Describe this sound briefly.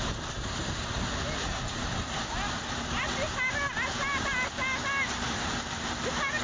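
Stationary chickpea threshing machine running at work as plants are fed in: a loud, steady mechanical noise that doesn't let up.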